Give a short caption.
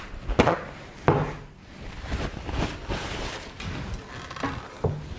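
Kitchenware being handled: scattered knocks and clinks of dishes and utensils.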